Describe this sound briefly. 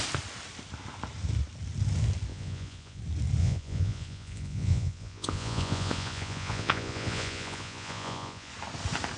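Close-up rustling of a shirt and soft handling sounds at a binaural microphone's ears, coming in irregular bursts with soft thumps and a few light clicks.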